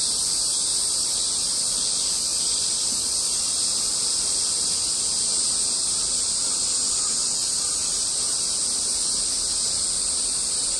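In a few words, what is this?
insects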